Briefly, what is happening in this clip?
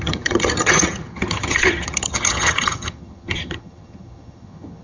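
Plastic wrapping crinkling and rustling as it is handled, with a few sharp clicks among it.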